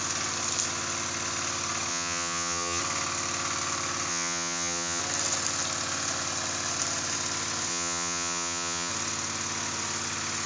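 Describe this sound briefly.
Small engine-driven water pump running steadily at an even speed, pushing water through the hose down the hand-turned borehole drill pipe.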